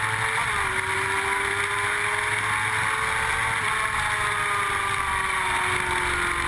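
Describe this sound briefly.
Motorcycle engine at speed on a track, heard from an onboard camera under heavy wind rush.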